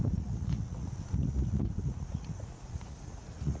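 Wind buffeting the camera's microphone, a loud, uneven low rumble that comes and goes in gusts, with a few light footsteps on a paved path.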